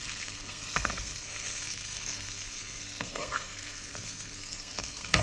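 Butter and chilli-Schezwan masala sizzling steadily in a hot pan as a stuffed burger bun is turned in it. Three brief knocks come through, about a half, two and a half and four and a half seconds in.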